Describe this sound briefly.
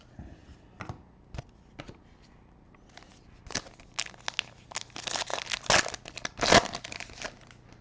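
Foil wrapper of a hockey-card pack crinkling and tearing in the hands: a few light clicks.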